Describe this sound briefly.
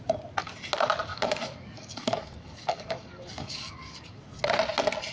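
Frontón rally.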